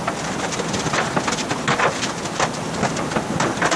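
A thin curved aluminum sheet panel being handled: irregular knocks, clicks and flexing rattles of the metal as it is carried and laid over a plywood body buck, with the sharpest knocks at the start and about two seconds in.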